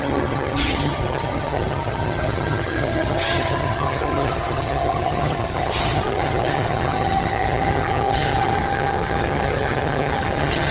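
Mumbai suburban electric local train running at speed, heard from its open doorway: a steady rumble of wheels on rails, with motor whines that slowly rise in pitch. A short hiss comes about every two and a half seconds.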